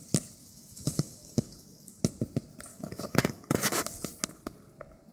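Dry grass and dirt crackling and rustling under the paws and bodies of puppies scrambling about a mother dog lying on the ground: irregular sharp crackles, busiest about three to three and a half seconds in and thinning out near the end.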